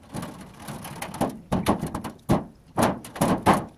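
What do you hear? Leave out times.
Sheet-metal valley gutter being worked by hand into place on a tiled roof: irregular knocks, clatters and scrapes of the metal sheet.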